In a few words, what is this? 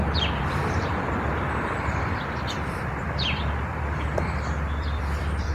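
bird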